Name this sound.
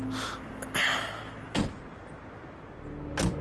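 car door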